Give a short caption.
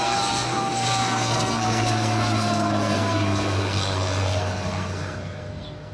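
Single-engine crop-duster airplane passing low overhead.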